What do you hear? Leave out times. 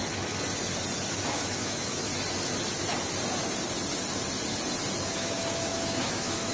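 Steady machinery din of a plywood mill floor.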